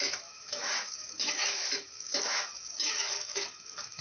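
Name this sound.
spatula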